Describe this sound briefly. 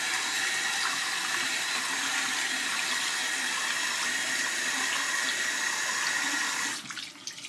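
Bathroom sink tap running hard into the basin.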